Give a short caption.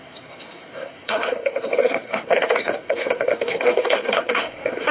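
Thin green kıl peppers being pushed tightly into a glass jar.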